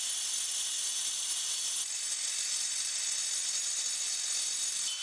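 Handheld angle grinder cutting into a clay brick with its cutting disc: a steady high-pitched whine with grinding hiss. The tone shifts slightly about one and a half seconds in, and a clearer whistle joins near the end.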